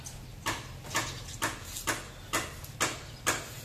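Sharp clicks or knocks repeating about twice a second, unevenly spaced, over a low steady hum.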